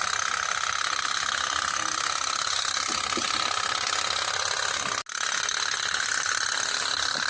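Candle-heated pop-pop toy steam boat running, giving a rapid, even popping as the heated water in its pipes is driven out as steam. The popping breaks for an instant a little past halfway.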